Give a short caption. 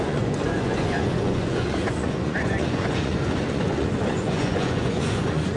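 CN freight train passing close by.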